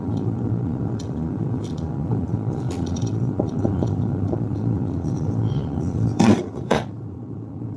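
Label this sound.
circuit board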